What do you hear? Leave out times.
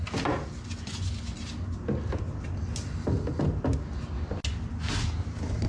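Plastic mixing cup and bucket knocking and scraping while two-part flotation foam is poured and stirred with a wooden stick; a few short clatters.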